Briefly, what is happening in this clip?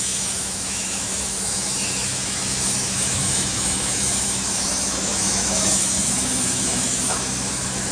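Compressed-air paint spray gun hissing steadily as it sprays red paint onto a Brembo brake caliper, over a steady low hum.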